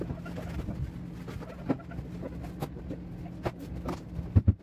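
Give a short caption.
Scattered knocks and taps from workers handling and fitting wardrobe cabinet panels, over a steady low hum.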